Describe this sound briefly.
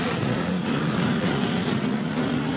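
Several Ford Granada banger racing cars' engines revving as they race, the pitch repeatedly climbing and dropping as the cars accelerate and lift off, with more than one engine heard at once.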